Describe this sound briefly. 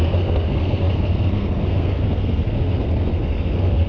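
Spec Miata race car's four-cylinder engine running hard under load at speed, with wind and road rumble.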